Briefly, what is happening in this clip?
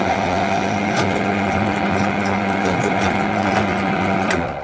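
Bench drill press running with a steady motor hum while drilling a steel plate.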